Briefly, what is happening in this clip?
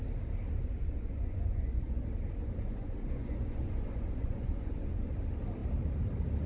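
Steady low rumble of a passenger ferry's engines under way, with a rushing wash of water and air over it.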